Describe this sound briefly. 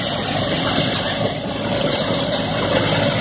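An engine running steadily at an even speed, with no pauses or changes in pitch.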